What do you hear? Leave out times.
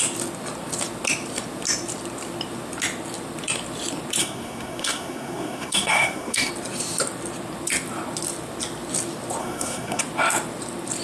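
Close-miked chewing of sauced chicken wings.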